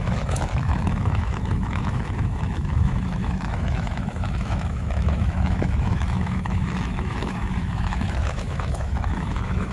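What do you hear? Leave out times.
Heavy rain falling, a steady hiss over a strong low rumble.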